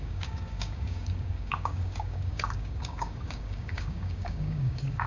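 Chinese Crested dog chewing food, with short crisp crunches coming irregularly, the loudest about one and a half seconds in and again about four and a half seconds in.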